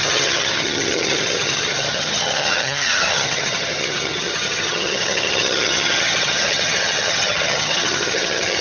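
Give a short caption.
Stihl MS250 two-stroke chainsaw running loudly, its engine revving up and down several times with steadier stretches at high speed between.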